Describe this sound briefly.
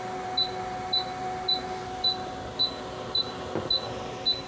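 MAXXAIR MSX 3030 refrigerant recovery/recharge machine beeping.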